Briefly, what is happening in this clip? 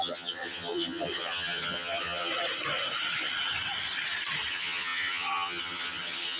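Indistinct voices of a crowd of people talking outdoors over a steady hiss.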